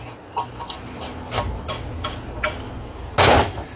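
Light metallic clicks and ticks of a screwdriver and small screws being worked into the breaker-points plate of a vintage chainsaw's magneto, with one louder, brief clatter about three and a half seconds in.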